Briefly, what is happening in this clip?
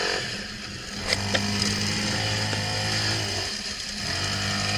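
Off-road buggy's engine revving up and dropping back again and again as the buggy, bogged in a mud hole, tries to pull free, with a few sharp knocks.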